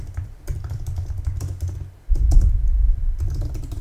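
Typing on a computer keyboard: a quick, uneven run of key clicks as a SQL command is entered. A steady low hum lies under it, and a low thump comes a little past halfway.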